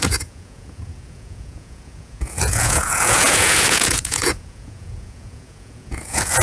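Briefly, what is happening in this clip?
A knife slicing down through a row of kinetic sand bars, six cuts in turn.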